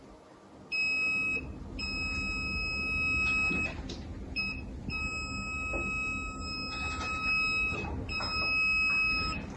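K19+ bug detector sounding its alarm: a steady high beep with a few brief breaks, starting about half a second in and stopping near the end. The tone marks the detector picking up a wireless signal, shown on its signal-strength meter. Soft handling clicks and a low rumble lie underneath.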